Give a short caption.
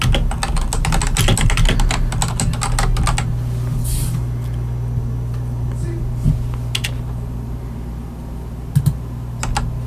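Typing on a computer keyboard.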